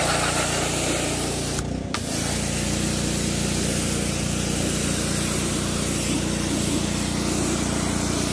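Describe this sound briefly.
Pressure washer running steadily.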